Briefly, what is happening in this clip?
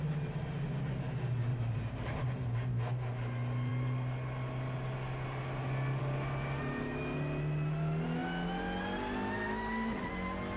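Ford Fiesta EcoBoost race car engine heard from inside the cabin under track driving. It holds steady revs.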